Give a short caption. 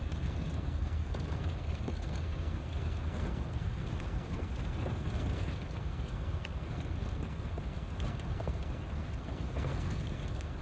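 Converted school bus driving over a rough dirt road: a steady, loud low rumble of engine and tyres, with a few brief sharp rattles from the bumps.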